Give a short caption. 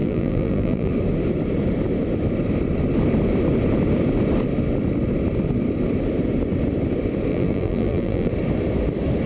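Wind rushing over a GoPro camera carried on a 4 m ASW 20 scale model glider in unpowered slope-soaring flight: a loud, steady, low rumble of airflow buffeting the camera.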